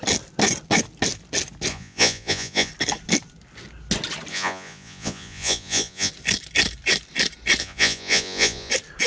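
Fish scaler scraping the scales off a whole white perch in quick strokes, about four a second, with a short pause about three and a half seconds in. White perch scales are tough and take digging in to get off.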